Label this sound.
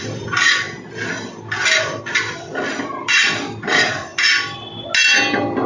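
spatula scraping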